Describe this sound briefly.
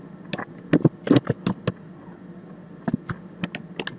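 Typing on a computer keyboard: two runs of about ten quick, irregular key clicks with a short pause between them.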